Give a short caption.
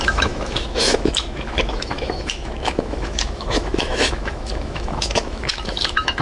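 Chopsticks clicking and scraping against a ceramic rice bowl in rapid, irregular clinks as rice is shovelled into the mouth, with chewing mixed in.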